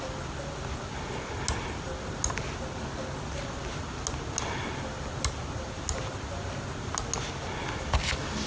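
About ten sharp, irregular clicks of a computer mouse against near silence, a few of them in quick pairs.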